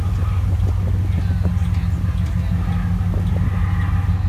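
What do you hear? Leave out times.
Steady low drone of a ferry's engines heard from the open deck, with faint voices in the background.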